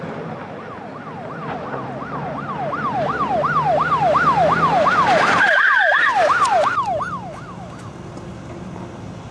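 Police siren wailing in fast up-and-down sweeps, about three a second, growing louder as the car approaches with tyre and engine noise. It peaks a little after halfway with a brief high squeal, then fades away.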